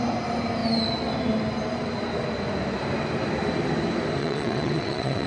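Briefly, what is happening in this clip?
Tren Urbano electric metro train pulling into the station, growing steadily louder as it approaches. Its motor whine falls slowly in pitch as it brakes, with a few short high squeals.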